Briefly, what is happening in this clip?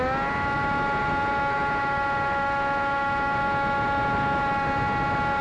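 Wind rushing over the onboard camera of a Dynam Hawk Sky electric RC plane.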